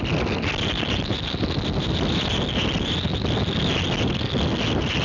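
Hurricane-force wind buffeting the camera microphone, with wind-driven rain: a steady rushing noise with a low rumble.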